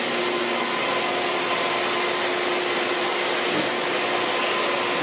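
Steady machine-shop noise from CNC machining centers running: a constant hiss with a few faint steady hums through it, and a single brief knock about three and a half seconds in.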